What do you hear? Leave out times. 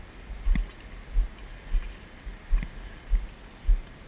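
Footsteps of the person carrying the camera, walking through the garden.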